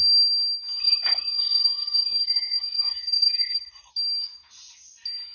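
Steady high-pitched beep from the CDI timing tester's buzzer, sounding because the hub magnet is lined up with the ignition sensor: the signal that the timing is set at 30° before TDC. The beep cuts out briefly about four seconds in and again just after, and a few light knocks come from the tools working on the engine.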